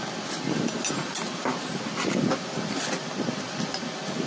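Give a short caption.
Irregular light clicks and metallic clinks of small tools and parts being handled, over a steady low background rumble.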